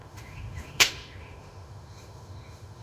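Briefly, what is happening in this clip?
A child handling a board against a metal hand truck.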